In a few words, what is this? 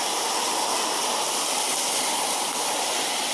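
baby monkey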